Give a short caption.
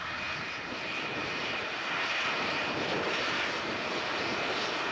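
Airliner engines running: a steady rushing noise with a thin high whine.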